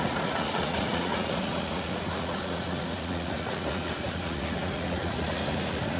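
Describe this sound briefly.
Freight cars of a long CN mixed freight train (boxcars, tank cars, centerbeam flatcars) rolling steadily past, with a continuous rumble and clatter of steel wheels on the rails.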